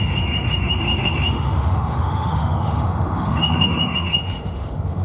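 A songbird sings two phrases of quick repeated whistled notes, about five notes a second, each note dropping slightly in pitch. There is a pause of about two seconds between the phrases, over a low steady background rumble.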